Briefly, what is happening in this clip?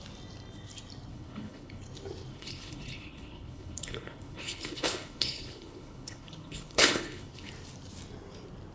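Close-miked eating of soft, creamy custard apple flesh.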